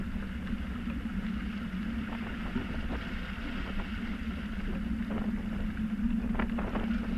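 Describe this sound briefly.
Steady rush of water along the hull of a Hanse 355 sailing yacht moving fast under sail, with a low rumble and scattered small knocks.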